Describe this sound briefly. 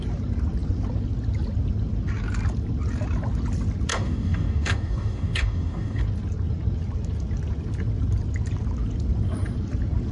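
Handling noises in a small boat: scattered clicks and knocks as a landing net and limb-line gear are worked.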